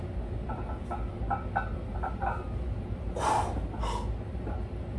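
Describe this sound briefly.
A weightlifter's sharp, forceful breaths under a heavy bench-press barbell.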